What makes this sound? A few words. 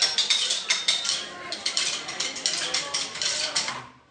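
sticks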